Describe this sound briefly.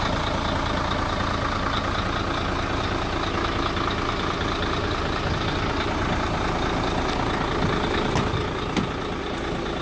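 Mercedes-Benz Actros 1841's V6 diesel engine idling steadily.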